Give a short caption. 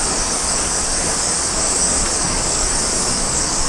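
Steady high-pitched insect buzzing that swells and fades slightly, over the low, even hum of street ambience.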